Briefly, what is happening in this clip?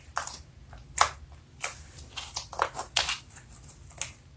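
Hands kneading, stretching and folding glossy slime, giving irregular sharp sticky clicks and pops with short quiet gaps between them.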